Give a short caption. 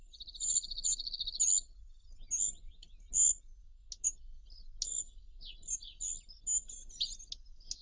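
Birds calling.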